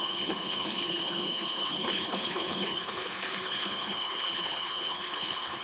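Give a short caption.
Greenworks 40-volt cordless electric chainsaw with a 12-inch bar cutting down through a thick log: a steady high-pitched electric motor whine with the chain rasping through the wood.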